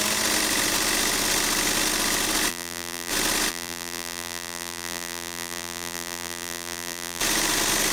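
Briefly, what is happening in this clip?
Singer 600 Touch & Sew sewing machine running steadily at speed, sewing a single-thread chain stitch through fabric.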